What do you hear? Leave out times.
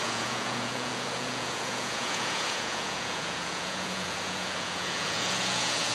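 Steady street traffic noise.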